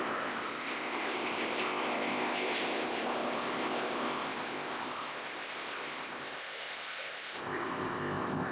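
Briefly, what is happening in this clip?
Suspended monorail car running along its overhead beam: a steady rushing rumble that swells as it passes and eases off.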